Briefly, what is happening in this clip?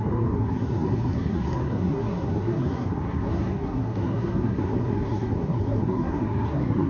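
Steady cabin noise inside a Jeju Air Boeing 737 on the ground: running jet engines and air-conditioning rumble and hiss.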